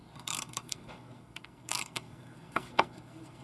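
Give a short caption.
Paper and cardstock being handled and slid into place on a cutting mat: a handful of short rustles and light taps.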